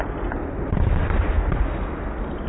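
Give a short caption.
Fireworks display: aerial shells bursting in a fast, irregular string of sharp pops and bangs. A few heavier booms stand out.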